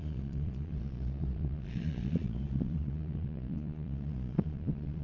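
Low rumble of wind buffeting the microphone, with light sloshing of water around a striped bass held by the jaw at the surface, a brief splash about two seconds in and a few small drips later.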